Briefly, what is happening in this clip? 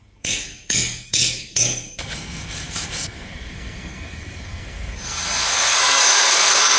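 Leather sheath edge pressed against a wooden edge burnisher spun by a vise-clamped drill.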